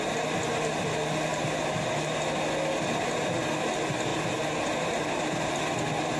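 Electric stand mixer running steadily, its motor giving a constant hum as the beater turns in a stainless steel bowl.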